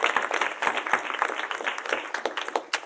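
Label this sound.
applause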